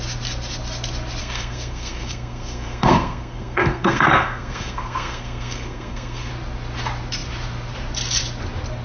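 Salt and pepper shakers shaken over raw salmon fillets in a foil-lined pan: soft scattered rattles and sprinkles, with a sharp knock about three seconds in and a run of quick faint ticks near the end. A faint steady hum sits underneath.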